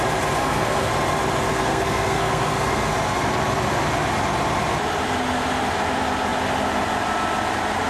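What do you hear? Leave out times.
Engine of a truck-mounted crane running steadily under load while it lifts a sailboat in slings.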